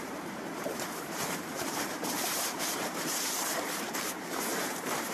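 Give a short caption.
Close rustling and crinkling of nylon bags and a plastic tarp groundsheet as a bivvy bag and sleeping bag are pulled from stuff sacks and spread out, with many small crackles.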